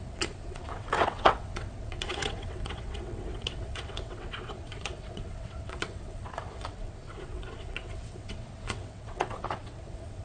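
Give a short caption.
Mechanical keyboard with red-stem switches.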